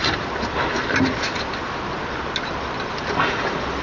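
A few faint, scattered metal clicks as two spanners work the nut on the carburettor's choke cable, against near silence.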